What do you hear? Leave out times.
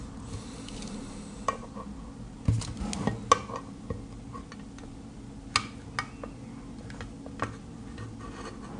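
Metal-on-metal clicks, taps and light scraping as a Victorinox Swiss Army knife's can-opener blade is worked against the pull-tab ring and steel lid of a can. The taps are irregular, with a scratchy rustle of handling first.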